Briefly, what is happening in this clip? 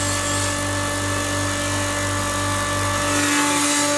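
A 7.5 hp double-chamber chana dal grinder running steadily, with a constant motor hum over grinding noise as it mills split chickpeas into besan.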